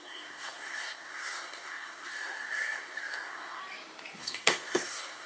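Birds calling in the background, with a couple of sharp clicks about four and a half seconds in.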